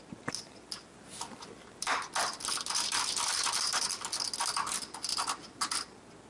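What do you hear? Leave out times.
Screws being driven into a power supply's mounting holes through the steel back of a computer case.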